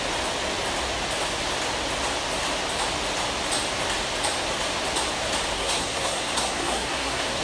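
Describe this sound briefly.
A steady rushing noise throughout.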